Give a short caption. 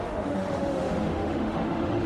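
Several race truck engines running together on an oval track, their pitches rising and falling and overlapping as the trucks pass.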